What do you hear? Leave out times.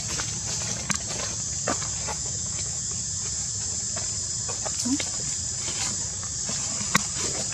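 Steady high-pitched insect chorus over a low steady rumble.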